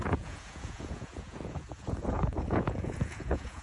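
Strong wind buffeting the phone's microphone in uneven gusts, a rough low rumble.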